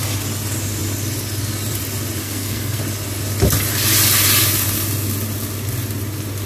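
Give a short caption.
Hot wok sizzling faintly after a stir-fry of bok choy and mushrooms, over a constant low hum.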